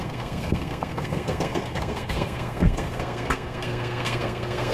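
A few sharp mechanical clicks and knocks over a steady low hum, the loudest knock about halfway through. A faint steady tone joins about two-thirds of the way in.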